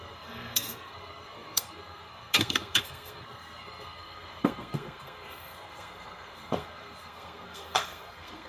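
Kitchenware being handled: scattered sharp clicks and knocks, with a quick cluster of them about two and a half seconds in and another just before the end.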